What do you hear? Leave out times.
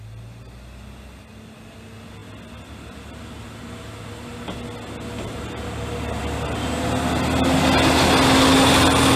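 Nishikigawa Railway single diesel railcar pulling away from a station.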